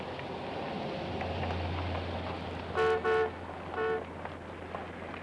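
A car horn tooting three times, two short toots close together and then a third about a second later, over a car engine running low and steady that swells about a second in.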